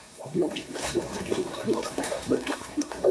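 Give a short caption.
Drain-cleaning machine working its cable in an outdoor sewer cleanout.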